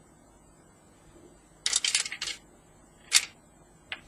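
Small parts and wire-lead indicators being handled on a desk: a quick cluster of clicks and rattles about two seconds in, then one sharp click.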